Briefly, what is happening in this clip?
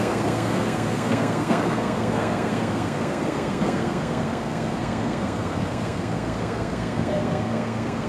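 A vintage New York City subway train pulling out of the station.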